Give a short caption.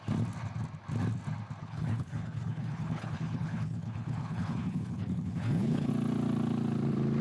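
Mercedes SLS AMG GT3 race car's 6.2-litre V8 being started.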